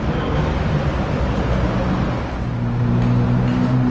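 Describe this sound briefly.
Road traffic with an engine running close by.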